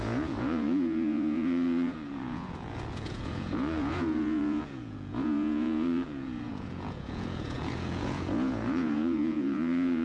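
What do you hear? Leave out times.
A 2022 KTM 250 XC-F dirt bike with an FMF titanium silencer, its single-cylinder four-stroke engine under load on a dirt trail. The revs rise and fall with the throttle, and the engine drops off the throttle briefly several times.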